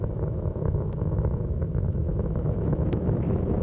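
Low, steady rumble of the Space Shuttle's solid rocket boosters and main engines during ascent, heard from a distance, with a faint steady hum above it.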